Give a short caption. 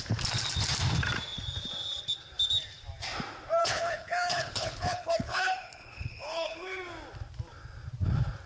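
Indistinct shouted voices of several people, calls that rise and fall in pitch, between loud bursts of noise.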